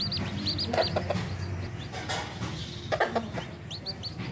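Newborn chicks peeping from under a brooding hen, high-pitched peeps in quick runs at the start and again near the end. The hen gives a few low clucks around a second in and one louder cluck about three seconds in.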